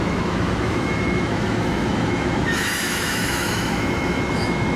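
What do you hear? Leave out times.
Metro-North M-8 electric multiple-unit commuter train approaching and passing at speed.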